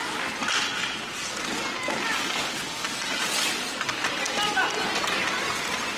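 Ice hockey game in play: skate blades scraping the ice and sticks striking the puck and each other in a steady stream of short scrapes and clacks, mixed with indistinct shouts from players and onlookers.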